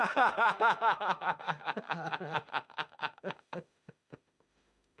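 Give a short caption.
A man laughing hard.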